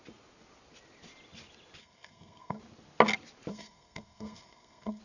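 Hands kneading flatbread dough in a carved wooden bowl: soft rubbing with a few short knocks of wood, the loudest about three seconds in.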